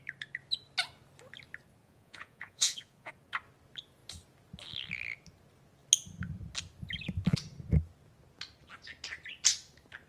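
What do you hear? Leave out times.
A budgerigar chattering in a run of short, high chirps mixed with sharp clicks.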